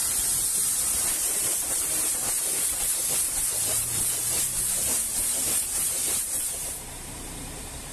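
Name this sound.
pressure washer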